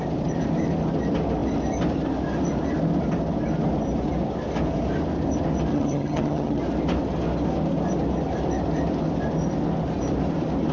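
Hay mower cutting grass, heard close up from under the machine's shield: a steady, loud mechanical rumble and rattling clatter, with a few faint ticks.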